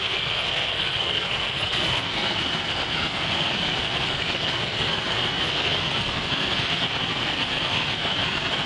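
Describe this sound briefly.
Waterfall cascading over rocks: a loud, steady rush of falling whitewater, even throughout.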